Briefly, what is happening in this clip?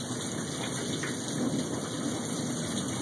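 Thunderstorm.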